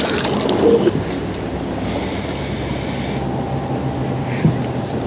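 Magnet-fishing rope being hauled back in by hand after a throw, over a faint steady low hum, with a single knock about four and a half seconds in.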